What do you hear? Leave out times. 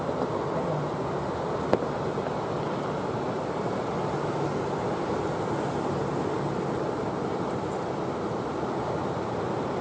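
A steady wash of distant city noise.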